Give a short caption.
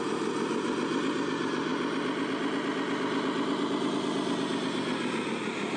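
Radio-controlled model construction machines (wheel loader, dump truck, excavator) working, their engine sound steady but rising and falling in pitch as they move.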